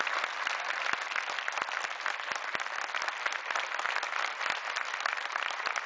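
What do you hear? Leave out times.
Audience applause.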